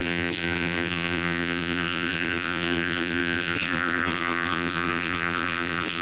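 Manual toothbrush brushing teeth, a faint steady scrubbing with a few small clicks.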